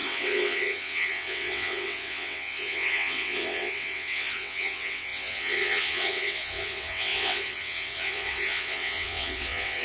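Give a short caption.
Motor-driven plate rolling machine running, its gear motor and chain drive humming steadily while a steel sheet turns through the rolls into a cylinder, with a few brief high scrapes from the sheet now and then.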